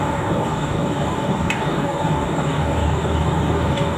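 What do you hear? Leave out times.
Steady background rumble and hiss.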